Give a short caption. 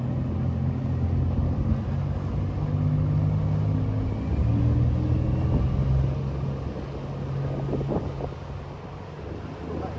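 Engines of a 39-foot sport yacht droning as it runs past at speed.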